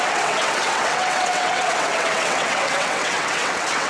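Audience applauding steadily after an a cappella chorus performance, with a long shouted cheer over it in the first couple of seconds.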